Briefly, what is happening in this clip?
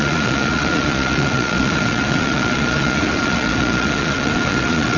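Steady whir of cooling and ventilation fans in an IMAX 70mm film projection booth.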